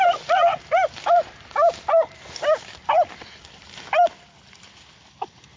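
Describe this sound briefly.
A brace of rabbit hounds baying on a rabbit's trail.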